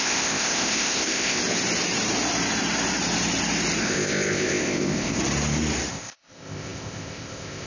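Vehicles driving through a flooded street, their wheels pushing and splashing through deep water in a steady wash of noise, with a truck engine's hum growing louder through the middle. It cuts off abruptly about six seconds in, followed by a quieter steady rush of noise.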